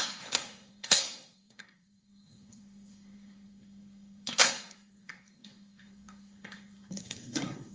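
Zenith D-587 automatic record changer running through its change cycle over a steady low hum. Clicks come first as the start lever is pushed, a loud clack about halfway through is the 45 dropping from the overarm spindle onto the platter, and a few knocks near the end come as the tonearm swings over and sets down on the record.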